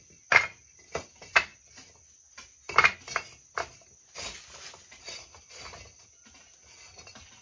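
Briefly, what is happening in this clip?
Chickens clucking, among scattered sharp knocks and clatter, with a steady high-pitched buzz behind them that breaks off now and then.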